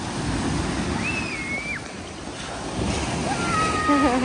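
Small surf waves washing and foaming in over the shallows around a wading child, a steady rush that swells about half a second in and again past the middle. Near the end comes a short high-pitched voice cry that falls in pitch, the loudest moment.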